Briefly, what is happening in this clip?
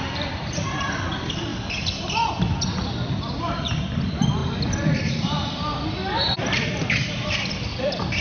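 Basketball bouncing on a hardwood gym floor during play, a run of irregular thuds in a reverberant hall, with voices of players and spectators throughout.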